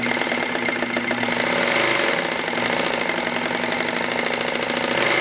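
Consew 206RBL-25 walking-foot industrial sewing machine running steadily under its servo motor, with a rapid, even needle-and-feed clatter that gets a little louder near the end.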